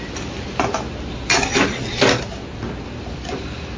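A cooking spoon scraping and knocking against a pan as boiled potatoes are turned over: three short strokes in the first half, the third the loudest.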